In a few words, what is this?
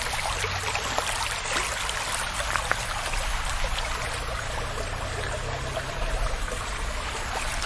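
river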